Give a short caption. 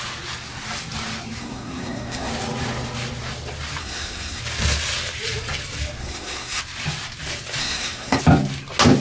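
Hands scrubbing shampoo lather into a wet dog's short coat: a steady rubbing.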